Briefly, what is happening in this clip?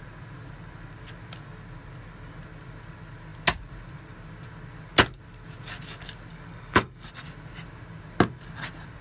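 Meat cleaver chopping raw chicken on a wooden cutting board.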